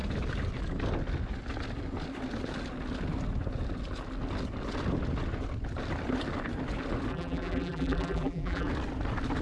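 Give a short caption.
Wind rushing over the camera microphone of a mountain bike rider on the move, with tyres rolling over rock and scattered knocks and rattles from the bike on rough ground.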